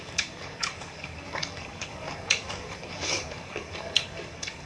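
Close-up chewing of crunchy food, with irregular sharp crunches about twice a second.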